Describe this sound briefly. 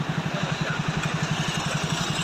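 A small engine idling with a fast, even throb, over the steady rush of floodwater pouring down the river.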